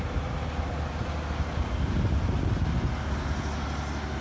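Mack CH613 dump truck with a dump trailer passing close at low speed: the diesel engine running with a steady low rumble over tyre and road noise, getting a little fainter near the end.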